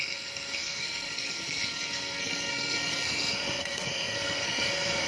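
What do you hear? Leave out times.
Wood lathe running with a steady motor whine, spinning a small wooden finial.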